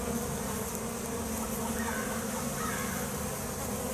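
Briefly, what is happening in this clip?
A colony of honeybees buzzing over the open top bars of a hive, a steady, even hum.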